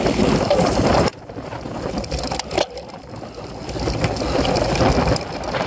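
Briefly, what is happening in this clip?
Ride noise from a cyclocross bike on a rough dry grass course: wind on the microphone, tyres rolling over the ground and the bike rattling over bumps.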